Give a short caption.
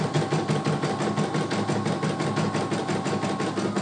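CNY E900 computerized embroidery machine stitching a design: a fast, even needle rhythm over the steady hum of its motor.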